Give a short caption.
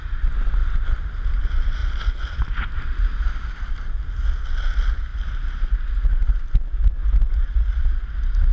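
Wind rumbling on the microphone of a camera carried downhill on snowblades, over the steady hiss of the short skis sliding on snow.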